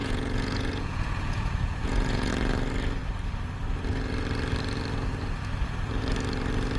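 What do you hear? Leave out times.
Cruiser motorcycle engine running at road speed, heard from the handlebars under a heavy low wind rumble. The engine note eases off and comes back several times as the throttle is rolled off and reopened.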